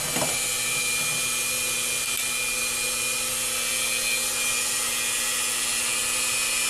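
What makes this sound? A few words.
rotary tool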